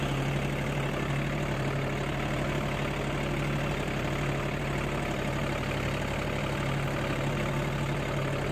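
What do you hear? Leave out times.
Diesel engine of a John Deere 3036EN compact tractor running steadily while pulling a cultivator through the soil.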